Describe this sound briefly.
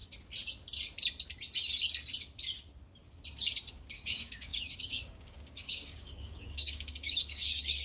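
A flock of lovebirds chattering.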